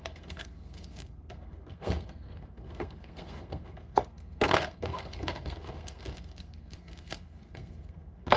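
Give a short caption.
Trading-card packaging and cards being handled: scattered small clicks and taps.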